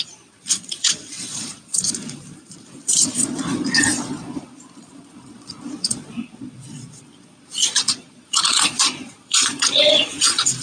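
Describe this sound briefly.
A comb scraping through hair and hands handling the hair, with metal bangles clinking: irregular scratchy clicks and rustles in two spells.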